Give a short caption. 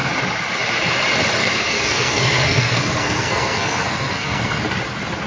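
OO gauge model train running on sectional track: the locomotive's small electric motor whirring and the wheels rattling along the rails.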